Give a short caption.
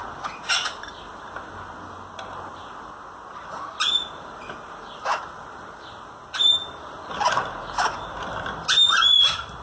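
Derbyan parakeets calling.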